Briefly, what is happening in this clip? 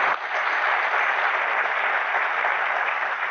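A large audience applauding steadily.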